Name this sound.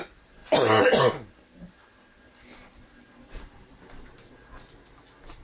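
water tap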